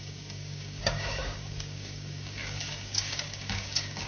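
Food frying in a pan with a faint sizzle, while a utensil stirs and scrapes against the pan a few times, over a steady low hum.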